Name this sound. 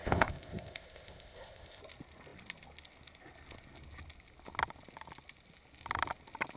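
underwater water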